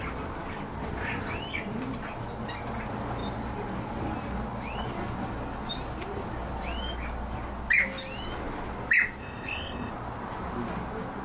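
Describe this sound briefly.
A room of small caged birds chirping and calling.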